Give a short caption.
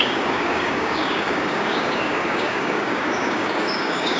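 Steady rushing of water pouring over a stream weir.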